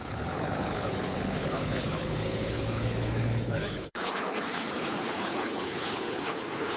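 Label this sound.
engine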